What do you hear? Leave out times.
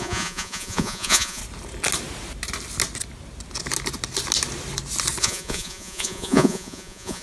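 Football trading cards handled and squared into a stack on a tabletop by gloved hands: soft rustling of card stock with a few sharp taps and clicks.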